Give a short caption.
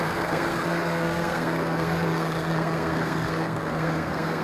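E-flite Apprentice's electric motor and propeller running in flight, heard up close: a steady buzzing whine whose pitch shifts slightly a few times, with wind rushing past.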